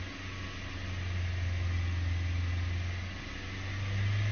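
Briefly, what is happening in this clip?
2014 Hyundai Sonata's 2.4-litre four-cylinder engine revved in Park.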